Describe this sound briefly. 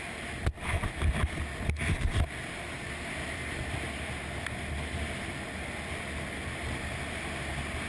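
ATV engine running steadily under way on a dirt trail, with wind rushing over the microphone.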